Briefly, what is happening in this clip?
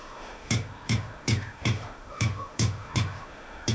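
Light, faint hammer blows on a thin red-hot iron rod against an anvil as it is forged into a brooch.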